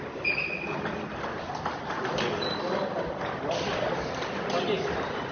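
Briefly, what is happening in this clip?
Table tennis rallies: a celluloid-style ball clicking off the players' bats and bouncing on a Stiga table, in quick irregular knocks, with a few short high squeaks in between. People talk in the background throughout.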